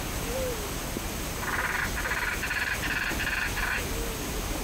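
A frog croaking in a rapid pulsed run of about four or five pulses a second. It starts a little under two seconds in and lasts about two seconds, over a near-silent background.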